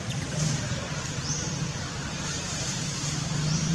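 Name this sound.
ambience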